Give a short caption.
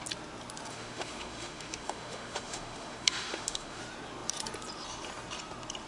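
A person chewing grilled beef large intestine (daechang) wrapped in chives, with many small scattered clicks of chopsticks against dishes.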